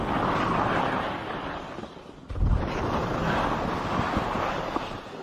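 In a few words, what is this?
skis on snow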